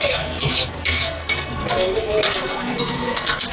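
Metal fork stirring and mashing a crumbly mixture in a cut-glass bowl, clinking and scraping against the glass in an irregular series of sharp clicks, about two a second.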